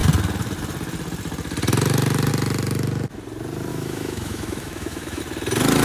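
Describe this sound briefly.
Predator 212 single-cylinder engine with a Stage 2 kit on a small ATV, revved up and down repeatedly.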